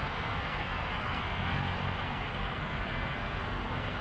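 Steady road traffic noise from a busy multi-lane road packed with cars and vans edging forward in a queue.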